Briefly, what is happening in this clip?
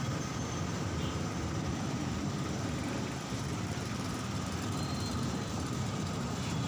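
Busy street traffic: motorcycle tricycles and cars running close by in a steady mixed rumble.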